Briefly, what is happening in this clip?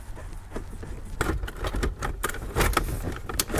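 Plastic dashboard trim of a Nissan Sentra being handled and pressed into place.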